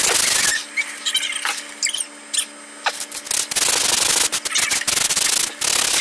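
Knife handle scale and bolster being hand sanded flat on sandpaper laid on a flat block: scratchy back-and-forth strokes for about a second, then lighter, quieter rubbing, then a second loud run of strokes from about three and a half seconds in.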